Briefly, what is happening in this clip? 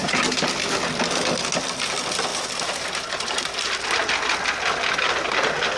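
Hard plastic wheels of a low ride-on toy tricycle rolling over wet concrete.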